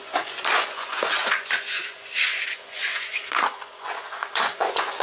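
A cardboard shipping box being opened by hand: flaps folded back and the packaging inside handled, giving a run of rustles, scrapes and sharp taps of cardboard.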